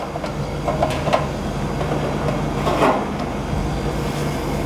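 Rustling and a few light knocks as a coiled black electrical cable is handled inside a humidifier's perforated metal cabinet, over a steady low hum.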